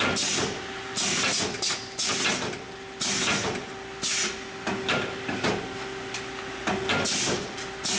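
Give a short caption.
Form-fill-seal packaging machine cycling steadily.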